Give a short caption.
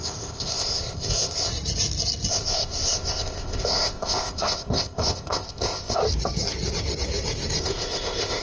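Hand wire brush scrubbing bubbled paint and rust off metal juicer parts: a steady scratchy rasping.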